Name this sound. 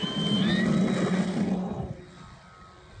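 RC plane motor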